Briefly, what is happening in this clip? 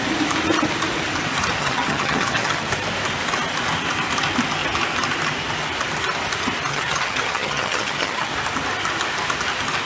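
H0-scale model passenger train rolling past on the layout's track: a faint, steady rattle of many small wheels with fine rapid clicking over the rail joints.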